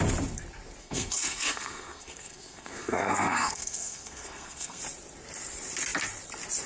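Soft rustling and light plastic knocks as a compacted clump of dust and debris is pulled by hand from a plastic vacuum cleaner dust bin. About two and a half seconds in, a short pitched animal cry, the loudest sound here.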